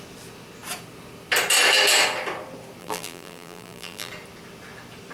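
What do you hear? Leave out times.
Galvanized steel beam clamp pieces clinking and rattling against each other and the steel beam as they are hooked on and fitted by hand. The clatter comes in several short bursts with quiet pauses between.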